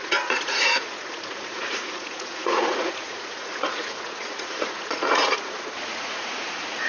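Fish in masala gravy bubbling and hissing in a large iron kadai, with a steel ladle stirring through it. The ladle scrapes and knocks against the pan four or five times.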